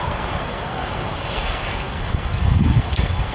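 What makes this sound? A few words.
insect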